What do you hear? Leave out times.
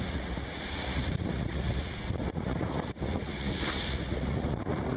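Wind buffeting the microphone over the steady rush of water along the hull of an IMOCA 60 racing yacht sailing fast through rough seas.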